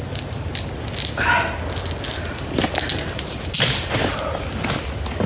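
A steady high-pitched drone of insects, with scattered light crunches of footsteps in dry leaf litter and one loud thump about three and a half seconds in.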